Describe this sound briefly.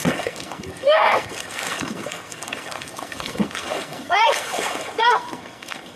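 Pool water splashing and sloshing against an inflatable water-walking ball as it rocks and rolls on the surface, with small knocks on the plastic.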